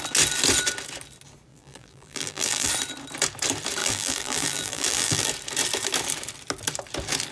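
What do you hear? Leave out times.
Dry cereal (cornflakes and chocolate cereal balls) rattling out of a knob-turned countertop dispenser into a ceramic bowl. It comes as dense crackling pattering.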